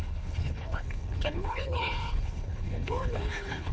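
Steady low road and engine rumble inside a moving car's cabin. A voice rises briefly over it twice, once about one and a half seconds in and again near the end.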